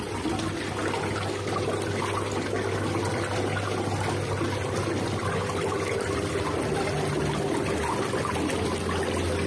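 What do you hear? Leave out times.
Water pouring and trickling down an artificial rock waterfall fountain into its basin, a steady splashing.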